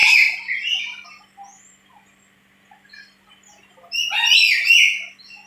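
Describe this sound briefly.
High chirping animal calls: a long unbroken run of calls.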